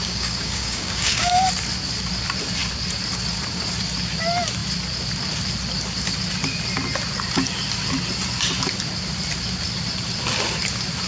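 Outdoor ambience: a steady high-pitched insect drone, with a few short chirps and scattered light clicks.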